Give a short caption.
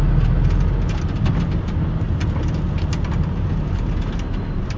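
Heavy truck running on the road.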